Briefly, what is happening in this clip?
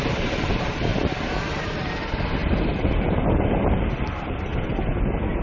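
Sikorsky CH-53 Sea Stallion heavy-lift helicopter's rotors and turbines running loud as it lifts off and passes overhead.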